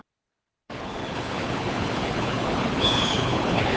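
The sound cuts out completely for a moment, then a steady outdoor background hiss starts abruptly about a second in and runs on at moderate level, with one short high chirp near the end.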